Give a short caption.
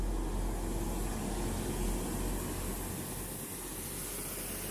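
Northern Class 769 bi-mode multiple unit moving past along the platform: a steady rumble of wheels and running gear with an even underfloor engine drone.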